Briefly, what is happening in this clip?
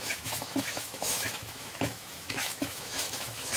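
Hands kneading and folding a soft dough on a floured countertop: faint, irregular soft pats and presses.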